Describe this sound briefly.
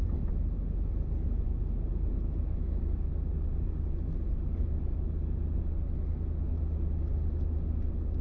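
Truck driving along a snow-covered road, heard from inside the cab: a steady low rumble of engine and tyres.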